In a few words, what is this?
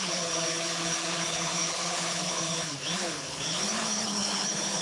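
drone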